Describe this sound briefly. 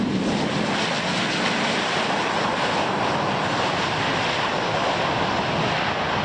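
Twin CFM56 turbofan engines of a Boeing P-8I Poseidon running at high power as the jet rolls along the runway.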